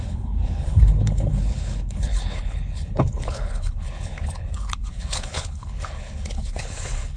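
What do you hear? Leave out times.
A person chewing and biting food close to the microphone: irregular small clicks and mouth noises, mixed with scraping from the phone being handled.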